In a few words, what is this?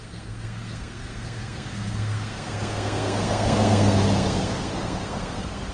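crow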